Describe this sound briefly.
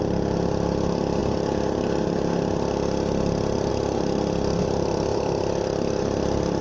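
Monster Moto 105cc mini bike's small single-cylinder four-stroke engine running at a steady, unchanging pitch.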